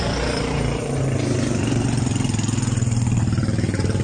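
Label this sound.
vehicle engine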